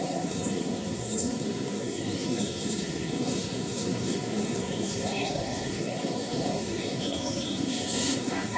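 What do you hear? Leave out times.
Outdoor birdsong over steady background noise.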